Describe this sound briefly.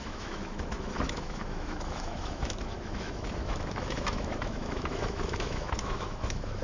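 Mountain bike riding down a rough trail: tyres rolling over dirt and rock, with frequent clicks and rattles from the bike, over a steady rumble of wind on the microphone.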